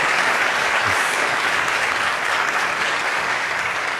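Audience applauding, a dense even clapping that starts to fade near the end.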